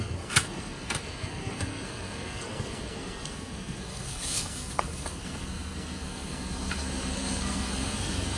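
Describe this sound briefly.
Steady low rumble of passing road traffic that swells and fades as vehicles go by. A few sharp knocks cut through it.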